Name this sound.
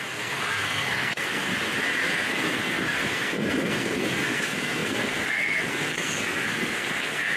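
bird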